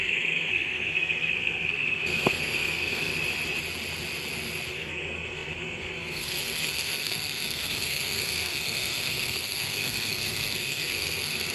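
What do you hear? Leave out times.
N scale Tomix track-cleaning car's decoder-controlled vacuum motor running with a steady high whine as the train moves, with faint clicks of wheels over the track.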